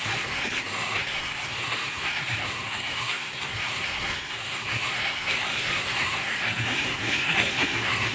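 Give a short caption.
Vertical high-speed film slitting-rewinding machine running at a steady speed: an even, continuous mechanical whir.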